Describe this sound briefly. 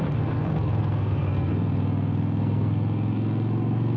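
Harley-Davidson Sportster 48's V-twin engine running under way.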